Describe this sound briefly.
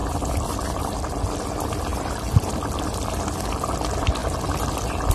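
Potato curry in thin gravy boiling in a steel kadai, a steady bubbling.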